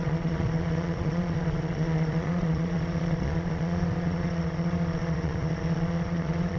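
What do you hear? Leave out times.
Blade 350 QX quadcopter's four electric motors and propellers running steadily as it hovers, heard from a camera mounted on the craft itself: a loud, even drone whose pitch shifts slightly as the motors adjust.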